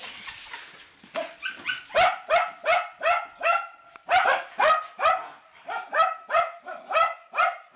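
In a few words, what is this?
dog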